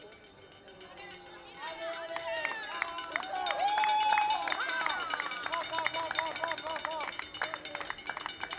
IronMan 2014 Bad Vilbel, Germany - IronMan 2014 - Cheers during bike competition
Germany, Bad Vilbel Sud, Frankfurt Metropolitan area
IronMan 2014 - Bike competition
People cheering with cowbells and rattles
Recorder: Zoom H6
Mic: SGH-6 with windjammer